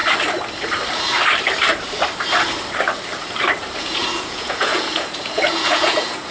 Baltimore, MD, USA - Canton Waterfront
Sittin on the dock of the bay